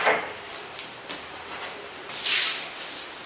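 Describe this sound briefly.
Sheets of printer paper taped into one large pattern being slid and pressed flat on a wooden table: paper rustling in three short swishes, the last one longer and smoother, with a few light taps.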